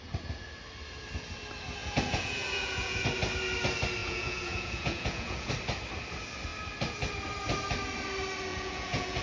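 Semboku Rapid Railway 9300-series electric train arriving and braking. Several whining motor tones fall slowly in pitch as it slows, over repeated clacks of the wheels over rail joints.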